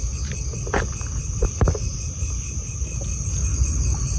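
Crickets chirping steadily in the night, with a single sharp knock about one and a half seconds in.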